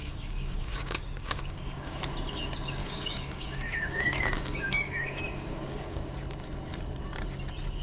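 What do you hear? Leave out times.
Small birds chirping and trilling in the background, with scattered crisp clicks and crackles of paper being creased by hand, over a faint steady low hum.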